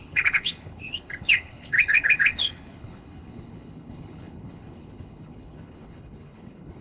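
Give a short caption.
A small bird singing.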